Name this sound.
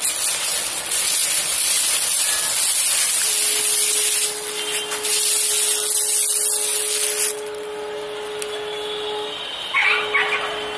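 bubble wrap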